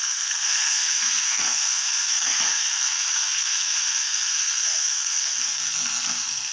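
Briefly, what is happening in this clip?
Washed chopped vegetables sizzling steadily in hot oil in a steel karahi.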